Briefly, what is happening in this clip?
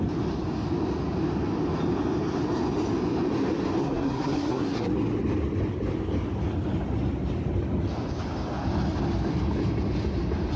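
Canadian National freight train rolling past close by: a steady, loud rumble and rattle of freight cars, with steel wheels on the rails.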